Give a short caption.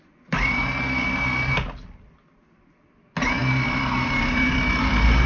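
Battery-powered ride-on toy motorcycle's electric motor and gears whirring with a high steady whine, in two runs as the foot button is pressed.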